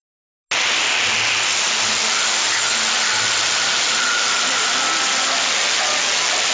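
Steady hiss of rain falling on wet pavement and tarps, starting abruptly about half a second in.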